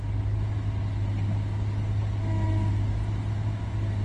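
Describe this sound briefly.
Caterpillar 140M motor grader's diesel engine running steadily as the machine works its blade along a rocky dirt road.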